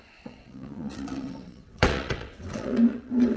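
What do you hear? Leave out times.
Kitchen drawers sliding along their runners and being shut.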